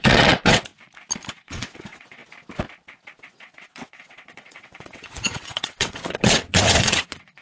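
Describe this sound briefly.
Irregular metal clanks, knocks and short rattling bursts of tools working loose a part of a car's front suspension, the sway bar mounting, until it comes free.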